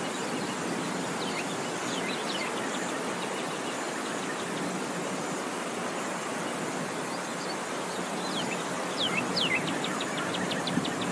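Steady outdoor background hiss with small birds chirping: a few faint high notes about one and a half seconds in, then louder chirps near the end that run into a quick series of short repeated notes, about eight a second.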